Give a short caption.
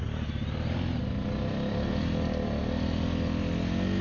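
Quad bike engine idling.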